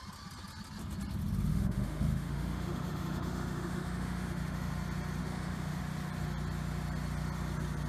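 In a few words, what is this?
generator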